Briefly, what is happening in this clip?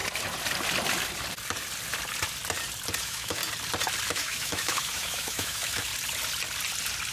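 Kitchen knives scraping slime and skin off large catfish on a split-bamboo slat table.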